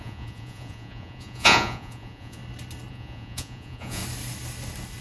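Boiled, seeded bagels being tossed onto baking stones in an open oven: one lands with a soft thud about one and a half seconds in, and a sharp tick follows a couple of seconds later, over a steady low hum.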